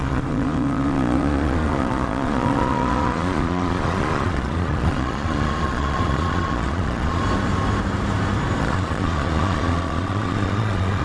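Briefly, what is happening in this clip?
Triumph TR7 race car's engine heard from inside the car, running hard under full throttle, its pitch climbing and dropping back at each gear change.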